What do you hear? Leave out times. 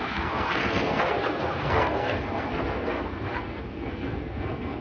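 Two-seat F-16 fighter jet flying past in a climb.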